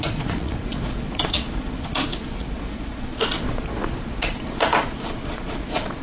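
Scattered light clicks and taps, a few sharper ones among them, from a precision screwdriver and small metal parts being handled on an opened iPhone 7 Plus during disassembly.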